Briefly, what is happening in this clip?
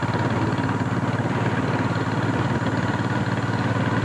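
Motorcycle engine running steadily while riding along at road speed.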